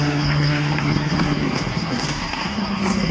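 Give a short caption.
Night-time ambience: a steady low hum with insects chirping in the background, and a few faint clicks.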